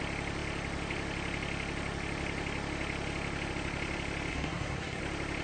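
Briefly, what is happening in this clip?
John Deere X758 garden tractor's diesel engine running steadily while its new hydraulic grapple is tried out.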